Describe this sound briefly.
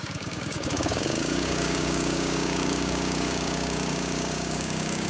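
Small Honda GX petrol engine on a gas roof pump, electric-started with its key switch.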